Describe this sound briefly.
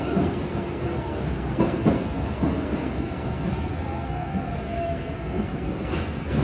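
Tokyo Metro 9000 series subway car heard from inside the cabin while running: a steady rumble of wheels and traction motors, with the VVVF inverter's whine sliding slowly down in pitch as the train slows.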